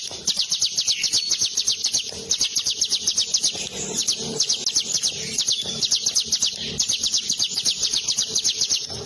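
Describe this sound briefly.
Ciblek gunung, a caged prinia, singing a long rolling trill of very rapid, high repeated notes that runs on almost unbroken, pausing only briefly now and then.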